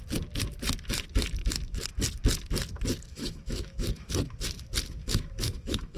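A spoon scraping scales off a black sea bass in rapid, evenly spaced strokes, around six a second; the scales come off easily.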